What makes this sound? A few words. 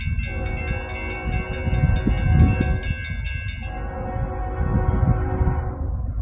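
train horn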